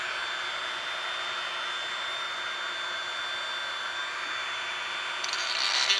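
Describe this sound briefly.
Dremel rotary tool running at a steady high whine while it grinds out the grooves inside an AR-15 handguard so a rail keeper will fit.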